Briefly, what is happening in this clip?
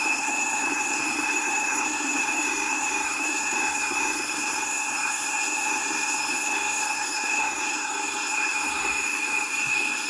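Corded electric drill with a paddle mixing rod running at one steady speed, a continuous high whine, as it stirs a bucket of homemade lye soap mixture until it thickens.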